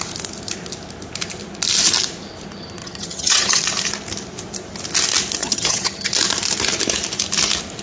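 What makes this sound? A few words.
card pack wrapper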